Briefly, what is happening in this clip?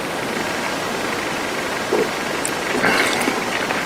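A man drinking ale from a glass.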